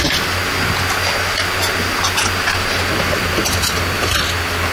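Scattered light clicks and ticks of pliers handling electrical wire while making up wire pigtails, with a sharper click about four seconds in, over a low steady hum.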